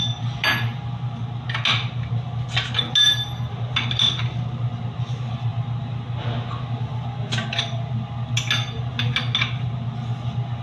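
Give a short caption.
Irregular sharp metallic clinks, about a dozen, as an angle valve is worked loose by hand at the wall water pipe, over a steady low hum.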